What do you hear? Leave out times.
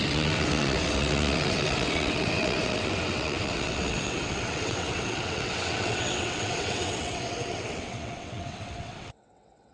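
JR West 221 series coupled with a 223 series electric train passing close by at speed: wheels on rail and motor hum growing louder as it approaches, holding steady as the cars go by.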